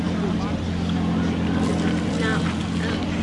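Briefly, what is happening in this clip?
A steady, low motor hum that shifts in pitch a few times, with faint voices talking behind it.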